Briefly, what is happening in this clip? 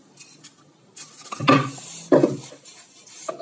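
A cordless drill drives a wood screw through a plywood block into a pine beam in two runs.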